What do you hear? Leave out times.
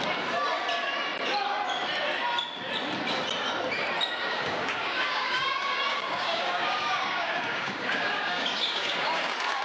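A basketball bouncing on a hardwood court during play, under constant chatter and shouts from the spectators.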